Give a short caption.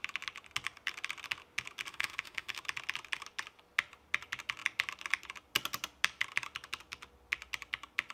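HyperX Alloy FPS Pro mechanical keyboard with linear Cherry MX Red switches being typed on rapidly: a fast, dense run of keystroke clicks with a few brief pauses.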